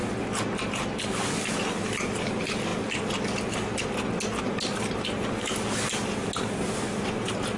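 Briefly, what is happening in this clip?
A person biting and chewing crisp food, fried chicken and pickled radish, close to the microphone.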